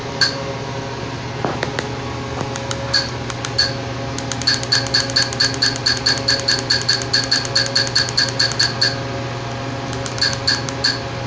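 Roku TV menu navigation clicks as the selection steps through the home-screen channel grid. A few single clicks come first, then a fast even run of about five clicks a second for several seconds, then three more near the end, over a steady low hum.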